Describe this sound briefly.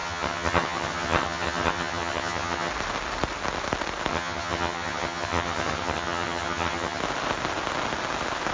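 Heavy rain falling steadily on a canvas tarp overhead, a dense even hiss.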